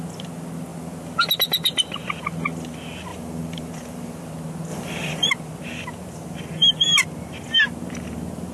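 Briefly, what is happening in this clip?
A pair of bald eagles calling at the nest during an incubation shift change.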